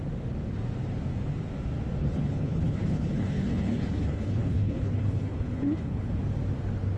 Cl., Medellín, Antioquia, Colombia - Iglesia Santo Cura de Ars
Iglesia con poca gente
Sonido tónico: Carros y motos pasando, Personas hablando.
Señal sonora: Bocina de motos, Sirena de un carro policial, Puerta de un cajón, Pasos.
Se grabó con el micrófono de un celular.